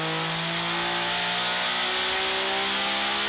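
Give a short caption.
Turbocharged Nissan RB30 three-litre straight-six running under load on an engine dyno, its revs climbing steadily.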